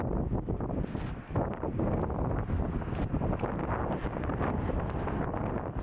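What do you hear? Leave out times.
Wind buffeting an outdoor phone microphone: a loud, rushing noise that swells and dips unevenly.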